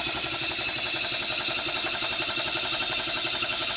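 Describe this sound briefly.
Gas-fired 1-inch-scale Minnie live-steam traction engine running steadily: a fast, even beat of the engine over a continuous hiss of steam and gas burner.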